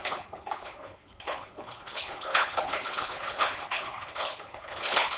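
Clear plastic action-figure packaging crinkling and crackling as it is handled, in an irregular run of short rustles.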